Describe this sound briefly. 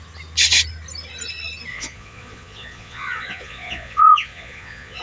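Puppies squeaking and whimpering.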